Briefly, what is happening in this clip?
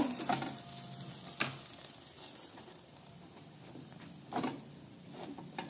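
A spatula and utensils knocking and scraping against a nonstick frying pan as pan-cooked pizza dough is worked loose and turned over: scattered sharp clicks over a light rubbing.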